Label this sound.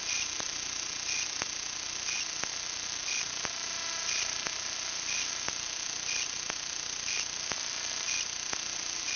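camera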